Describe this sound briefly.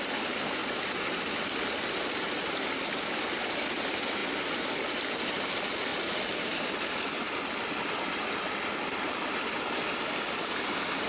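Muddy river water rushing steadily through and over a slatted fence built across the current, a constant spill of white water.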